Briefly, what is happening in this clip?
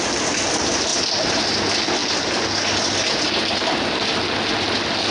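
Rain falling on the leaves of a fig tree: a steady hiss of many small drop hits.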